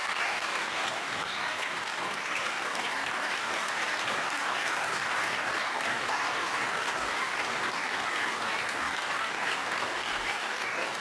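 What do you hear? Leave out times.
A large audience applauding.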